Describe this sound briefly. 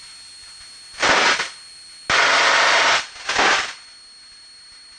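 Irregular bursts of static-like hiss on the cockpit headset and intercom audio.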